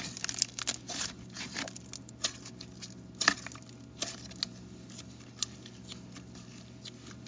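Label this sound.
slime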